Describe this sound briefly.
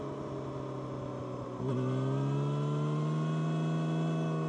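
Yamaha YZF-R6's inline-four engine through an Akrapovic megaphone slip-on exhaust, heard from the rider's seat while riding.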